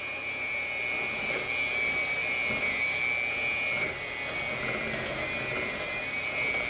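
Electric mixer running on low, beating cake batter: a steady high-pitched motor whine with a slight wobble in pitch.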